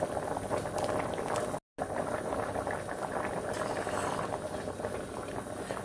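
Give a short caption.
A pot of chicken stew, thickened with milk and flour, at a rolling boil: a steady dense bubbling with occasional sharp pops, as it is brought to the boil to thicken into a gravy.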